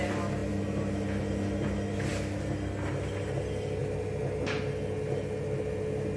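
Electric potter's wheel running with a steady motor hum while wet clay is shaped on the spinning wheel head.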